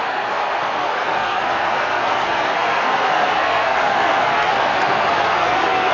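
Large football crowd cheering a goal just scored, a steady, loud roar that swells slightly.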